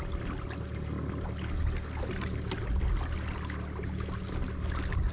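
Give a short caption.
Water lapping and splashing against a kayak hull as it moves along, with a steady low rumble and a faint steady hum underneath.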